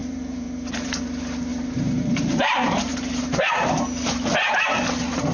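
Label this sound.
dog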